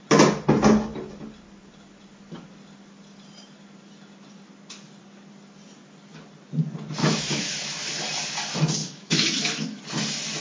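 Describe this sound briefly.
Kitchen tap running into a small stainless-steel saucepan held in a steel sink, filling it with water in several spurts, with clinks of metal on metal.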